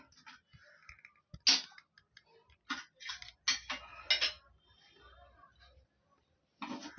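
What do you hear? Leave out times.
Metal pots, bowls and plates handled and set down on a cement floor: about a dozen irregular clinks and knocks, some ringing briefly.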